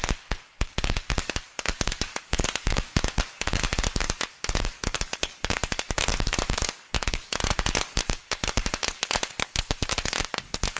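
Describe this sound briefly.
Rabiator 300 and Rabiator 500 firecracker chains going off together.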